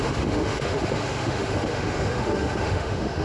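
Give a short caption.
Motorcycle engine running while being ridden, under a steady noisy rush.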